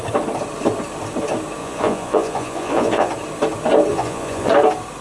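Hotpoint HF8B593 washing machine's drum just after its final spin: a run of irregular soft knocks and rattles from the drum and the damp load as it begins turning slowly for the anti-crease phase, the loudest knock near the end before it goes quiet.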